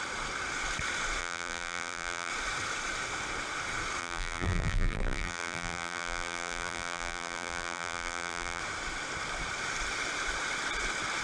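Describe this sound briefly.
A mountain stream rushing steadily over boulders.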